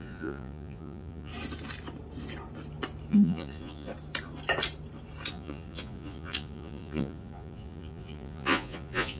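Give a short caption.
A person chewing crisp breaded pork cutlet (tonkatsu) close to the microphone.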